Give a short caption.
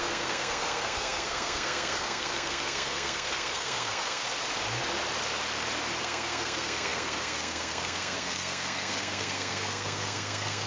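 Jeep Cherokee wading through deep floodwater: a loud, steady rush and splash of water thrown up by the front of the vehicle, with the engine running underneath.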